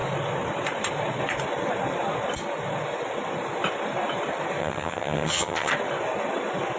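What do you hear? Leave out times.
Lead-acid battery plate stacks knocking and clinking against a steel comb jig as they are handled and set upright in it: sharp taps and clinks at irregular intervals over a steady background hiss.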